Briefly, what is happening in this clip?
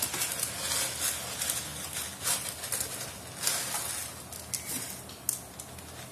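Kitten scratching and digging in pellet cat litter.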